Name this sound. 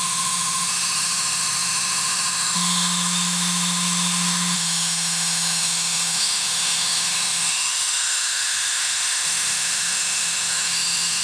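belt grinder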